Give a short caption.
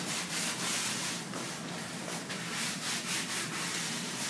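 Steady rustling and rubbing noise close to the microphone.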